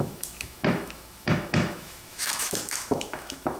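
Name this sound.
cake pan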